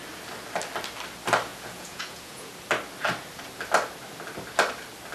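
Small Phillips screwdriver working a stubborn screw out of a laptop's plastic bottom case: a string of sharp, irregular clicks, roughly one or two a second.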